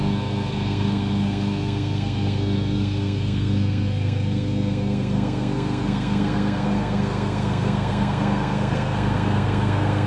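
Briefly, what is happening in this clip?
John Deere X540 riding mower's V-twin engine running steadily while mowing, a constant even hum with its cutting deck engaged.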